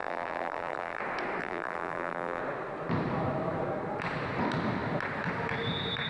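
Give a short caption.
Volleyball smacking against hands and the court floor in a sports hall: a string of sharp, irregular thuds over the hall's steady background noise.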